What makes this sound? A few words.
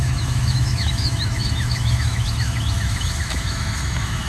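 RC airplane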